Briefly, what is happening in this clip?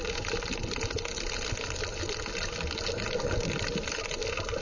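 Water rushing and bubbling around a camera held underwater while snorkeling, a steady muffled wash.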